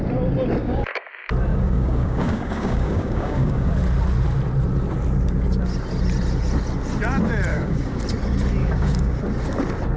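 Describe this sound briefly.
A boat's engine idling steadily, a low even hum, with faint voices in the background.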